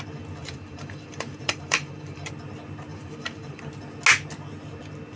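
Scattered small clicks and taps of hand tools and phone parts being handled during a mobile phone repair, with a couple of louder clicks about one and a half seconds in and one sharp click about four seconds in.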